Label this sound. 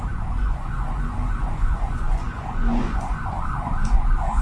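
siren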